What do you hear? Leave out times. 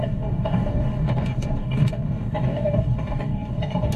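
Moving passenger train heard from inside the carriage: a steady low rumble of the wheels running on the rails, with a faint steady hum and scattered sharp clicks and rattles.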